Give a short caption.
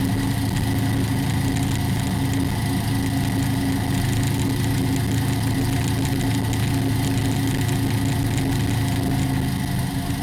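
Chevrolet ZZ4 small-block V8 of an aluminum-hulled race boat running steadily at speed, heard on board. Its 180-degree headers give it an even, un-V8-like exhaust note. The engine eases slightly a couple of times.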